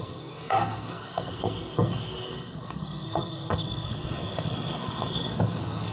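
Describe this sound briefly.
Wooden rolling pin rolling wheat parotta dough thin on a wooden chapati board: irregular wooden knocks and clatters.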